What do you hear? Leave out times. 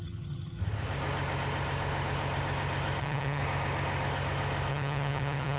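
Truck engines idling up close.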